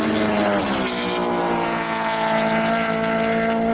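Drag-race cars at full throttle, with a Mitsubishi Lancer Evolution running close by. The engine note drops in pitch about a second in, then holds steady.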